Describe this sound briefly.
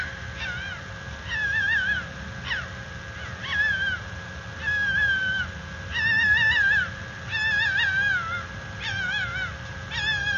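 Female fox giving its mating call.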